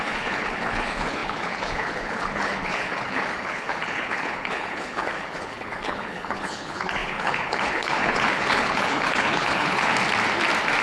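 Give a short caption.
Audience applauding steadily.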